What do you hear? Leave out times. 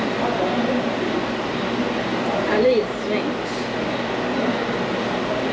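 Busy café background din.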